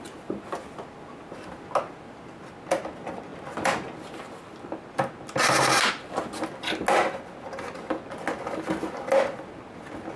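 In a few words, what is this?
electric screwdriver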